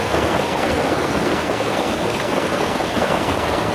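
River water rushing down a small rock cascade and splashing over people lying in the flow, a steady, loud rush.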